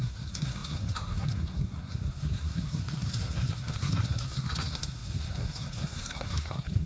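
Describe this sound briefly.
Mountain bike descending a dirt trail at speed: wind buffeting the microphone in a steady low rumble, tyres running over dirt and dry leaves, and many short clicks and rattles from the bike over bumps.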